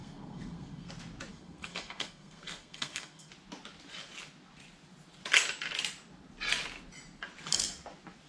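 Small clicks and scrapes of a screwdriver working the screws of a child's bike's plastic chain guard, with three sharper clatters of tools and parts being handled and set down, about five and a half, six and a half and eight seconds in.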